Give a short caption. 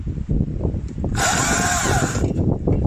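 Stihl MSA 200 C battery chainsaw run in about a dozen short bursts, cutting branches into firewood. Its electric motor's whine rises and falls in pitch within each burst as the chain bites into the wood.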